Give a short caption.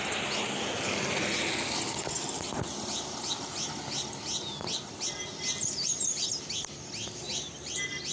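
Birds chirping in forest trees, many short high calls repeating throughout.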